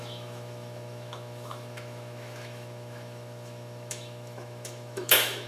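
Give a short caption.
TIG welder with a low steady hum.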